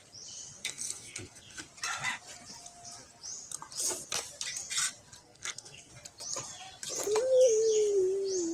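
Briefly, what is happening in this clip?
Backyard bird sounds.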